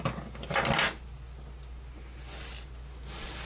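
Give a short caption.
Bench-handling clatter: a wooden ring clamp is knocked, opened and set down among metal jewelry tools.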